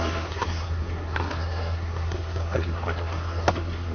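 Kayak paddling on calm water: light splashes and drips from the paddle blades at irregular moments, over a steady low hum.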